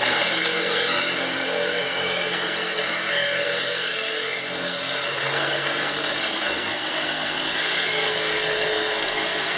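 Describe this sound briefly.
Homemade sawmill cutting lengthwise through a white mangrove log as the saw head is pushed along: a steady cutting noise over a motor hum.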